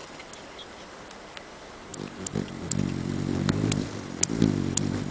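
A hummingbird's wings humming as it hovers in to its nest. The low buzzing hum starts about two seconds in, grows louder, and stops abruptly when the bird lands.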